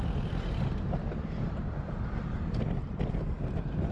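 Wind buffeting the microphone of a moving bicycle, a steady low rumble, with a few light clicks a little under three seconds in.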